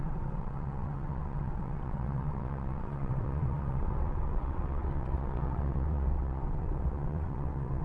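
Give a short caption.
Steady low road rumble of a car driving through city streets.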